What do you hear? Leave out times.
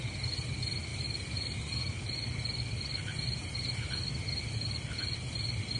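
Steady nighttime chorus of crickets and other insects, a continuous high pulsing trill.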